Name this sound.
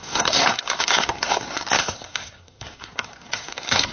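plastic packaging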